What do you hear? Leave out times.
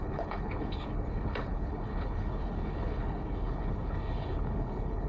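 Steady low rumble of a passenger train running along the track, heard from inside the carriage.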